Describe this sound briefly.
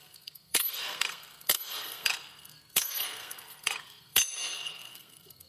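A Volquartsen .22 pistol fired about a dozen times.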